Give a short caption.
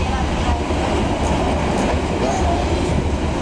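Passenger train running at speed, heard from inside the carriage: a steady rumble with scattered clicks of the wheels over rail joints.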